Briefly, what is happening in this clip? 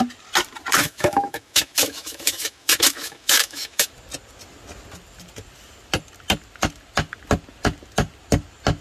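Repeated sharp knocks of a tool striking wood or bamboo.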